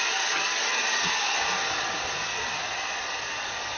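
Hair dryer blowing steadily, a constant airy rush. It grows fainter about two seconds in and stays at the lower level.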